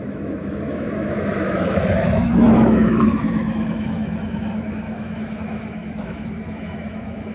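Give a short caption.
A motor vehicle passing by.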